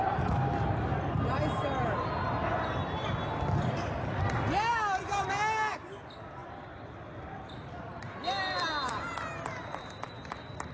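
Indoor volleyball rally in a large, reverberant hall: steady crowd and player chatter with ball hits, and bursts of sneaker squeaks on the court about halfway through and again near the end. The end has a run of quick claps.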